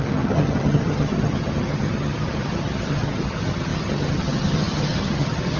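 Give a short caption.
Heavy rain and rushing floodwater.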